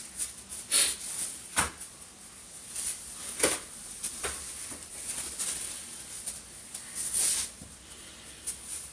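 Clothing rustling as a dress is pulled on and adjusted, with a few sharp clicks and knocks scattered through it.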